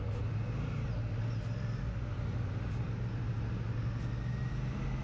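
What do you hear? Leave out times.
Royal Enfield Shotgun 650's parallel-twin engine running steadily with its stock silencers while the bike rolls in traffic, heard from the rider's seat.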